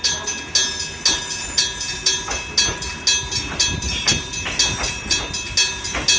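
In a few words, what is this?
crossing bell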